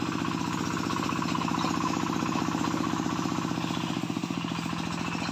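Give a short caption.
Small homemade tractor's engine running steadily with a fast knocking beat while hauling a load of timber planks.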